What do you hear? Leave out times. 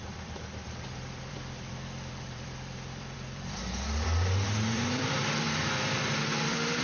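Audi 100 C3 2.3E's five-cylinder engine idling.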